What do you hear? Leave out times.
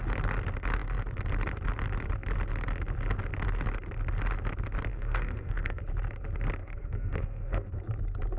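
Steady rumble and wind rush on the microphone of an off-road vehicle riding fast over a stony dirt track, with no clear breaks.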